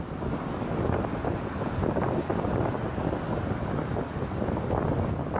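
Wind buffeting the microphone over the steady wash of small waves breaking and running up a pebble beach, with a continuous crackling rush.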